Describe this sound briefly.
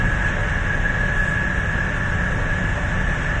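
MARC MP36PH-3C locomotive's EMD 16-645F3B two-stroke diesel prime mover running loud and steady under power, with a deep rumble and a high whine that rises slowly in pitch.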